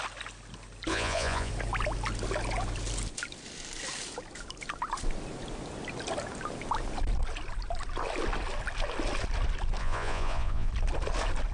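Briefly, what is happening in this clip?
Lake water splashing and sloshing as a person in a neoprene wetsuit and boots wades in and out.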